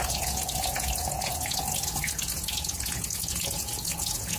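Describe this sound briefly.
Water trickling and dripping steadily, a dense patter of small splashes.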